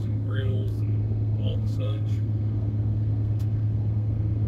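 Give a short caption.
Steady low drone of a semi truck's engine and road noise heard inside the cab while driving, with indistinct voices coming and going over it.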